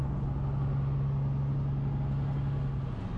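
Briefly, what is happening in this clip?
Kenworth T800's straight-piped Caterpillar C15 diesel running down the road, heard from inside the cab over road noise.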